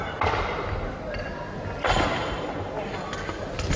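Two sharp knocks in a large hall, about a second and a half apart, each ringing on briefly, over a faint murmur of hall noise.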